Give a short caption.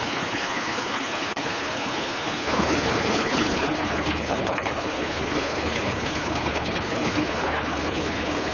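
Sawmill production line running: steady loud mechanical noise of chain transfers and live-roll conveyors moving lumber through the mill.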